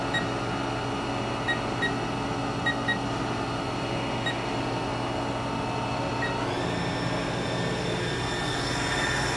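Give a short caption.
Haas VF-4 vertical machining center running with a steady whine of several tones.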